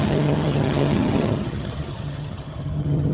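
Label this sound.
truck engine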